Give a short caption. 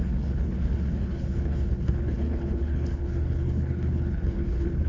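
Four-wheel drive's engine and tyres heard from inside the cab while driving a sandy track, the engine note rising and falling with speed.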